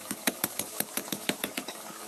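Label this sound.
hatchet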